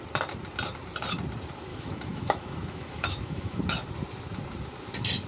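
Metal spoon stirring and scraping cauliflower and masala in a metal kadai, with a short clink or scrape against the pan every half second to a second, over a low sizzle as it sautés.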